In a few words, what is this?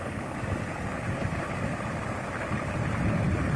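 hot spring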